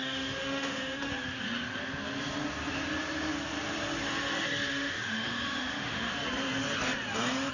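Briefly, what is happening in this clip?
Drifting cars with engines revving hard, their pitch rising and falling again and again, while the tyres squeal and skid through long slides.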